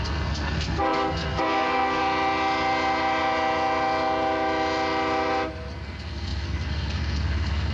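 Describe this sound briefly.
Lead locomotive BNSF 7544, a GE ES44DC, and the diesel units behind it pull a heavy coil train away, with a steady deep engine rumble.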